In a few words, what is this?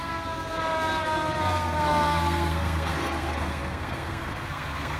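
fire engine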